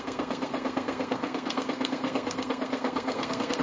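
Brother NQ470 domestic sewing machine stitching free-motion quilting at a steady, slow speed: a constant motor hum with a fast, even rhythm of needle strokes.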